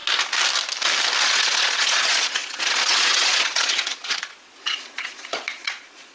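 Thin clear plastic bag crinkling and crackling as a pair of headphones is handled and pulled out of it. It is dense for about four seconds, then thins to a few scattered crackles and clicks.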